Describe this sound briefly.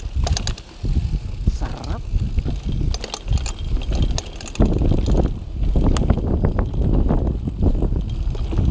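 Mountain bike rolling fast down a dirt and rocky trail: a heavy, continuous rumble of tyres and frame over rough ground, full of sharp clicks and rattles from the bike's parts.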